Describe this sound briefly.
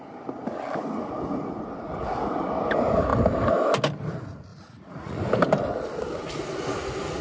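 A fingerboard rolling over a skatepark ramp close to the microphone, with a few sharp clacks.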